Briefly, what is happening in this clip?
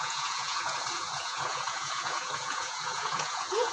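Hot water pouring from a tap pipe into a stone-lined soaking pool, a steady gush and splash as the pool fills.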